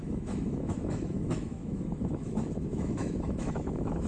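Passenger train running, heard from the side of a moving coach: a steady rumble of wheels on track, with irregular sharp clicks as the wheels cross rail joints.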